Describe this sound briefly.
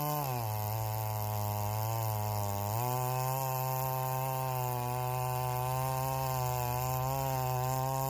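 G660 chainsaw, a Chinese clone of the Stihl MS660 with a big two-stroke engine, cutting pine logs at high revs.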